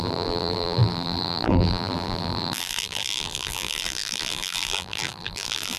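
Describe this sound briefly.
Crickets chirping steadily.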